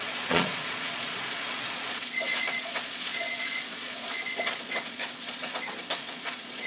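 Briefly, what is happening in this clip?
Vegetables sizzling in a skillet while a wooden spoon stirs and scrapes them.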